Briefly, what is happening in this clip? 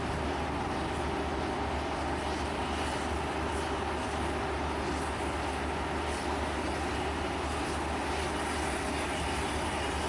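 Dublin and South Eastern Railway 2-6-0 steam locomotive No. 461 and its coaches rolling slowly into a station: a steady rumble of wheels on the rails.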